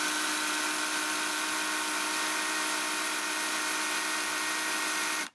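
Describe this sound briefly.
Parkside PKSA 20-Li B2 20 V cordless chainsaw running at no load, a steady electric motor whine with the chain spinning on the bar, so the chain oil spreads over the chain.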